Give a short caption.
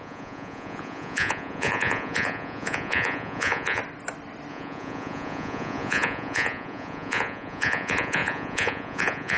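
Computer keyboard being typed on: single keystroke clicks in irregular bursts with short pauses between them, as a long web address is entered at a text console. A faint steady hum runs underneath.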